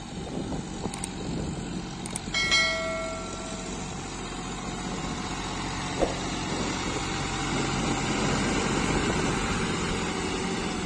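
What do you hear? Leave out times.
John Deere 5050D tractor's three-cylinder diesel engine running steadily as it pulls a loaded soil trolley, with scattered knocks and rattles.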